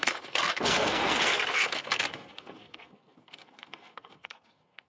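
A semi-truck and cars colliding: loud crashing and crunching full of sharp cracks. After about two seconds it dies away into scattered cracks and clicks.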